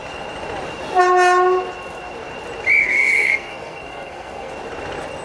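A small diesel shunting locomotive's horn gives one short blast about a second in, over the steady sound of its diesel engine running. About a second and a half later a single higher, shriller whistle note sounds briefly.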